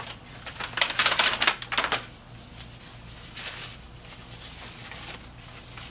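Packaging pouch of a disposable template grid peeled open with a sharp rip, followed by about a second of crackly crinkling of the wrapper, then only faint handling rustles.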